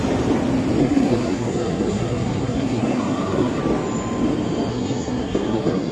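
Electric commuter train running through an S-bend: a steady rumble of wheels on rail, with thin high squeals from the wheels on the curve coming and going.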